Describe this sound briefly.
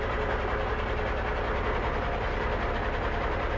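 Truck driving noise: a steady rumble and hiss.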